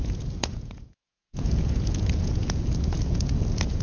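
A large building fire burning: a steady low rumble dotted with sharp crackles and pops. The sound fades and cuts out for a moment about a second in, then comes back the same.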